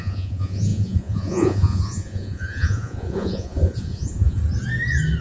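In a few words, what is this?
bird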